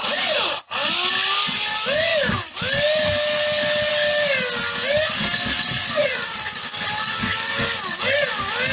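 Cordless drill motor whining as it spins a mesh basket of watch parts in a mason jar of cleaning solution, washing the parts. It starts, stops for a moment, then runs on, its pitch dipping and rising several times as the trigger is eased off and squeezed again.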